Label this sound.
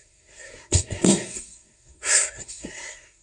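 breathing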